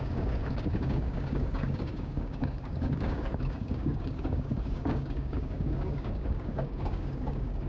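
Massey Ferguson 711 potato harvester running in the field, its webs and elevator rattling and clattering with soil and stones, over the steady drone of the Massey Ferguson 35X tractor towing it.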